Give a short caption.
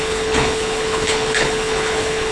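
A steady, unbroken pure tone at one pitch, like a hum or whine, with a few faint light taps and scrapes of a fork mixing spaghetti in a cooking pan.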